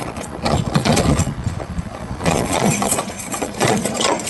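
Keys jangling as a key is turned in a front door's lock, with several sharp metallic clicks of the lock.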